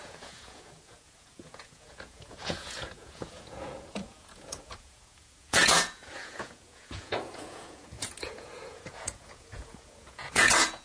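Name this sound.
nail gun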